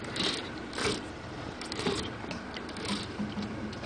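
Conventional saltwater fishing reel working under the load of a hooked fish, giving mechanical clicking and whirring in short, irregular bursts.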